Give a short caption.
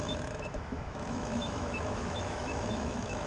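Road traffic passing through an intersection.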